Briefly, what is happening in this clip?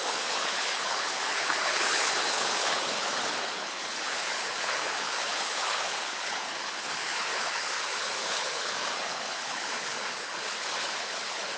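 Small waves washing onto a shore.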